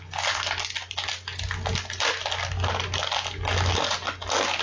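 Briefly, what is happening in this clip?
Foil wrapper of a 2016 Prizm football card pack crinkling as it is handled and opened by hand, a dense, continuous run of crackles.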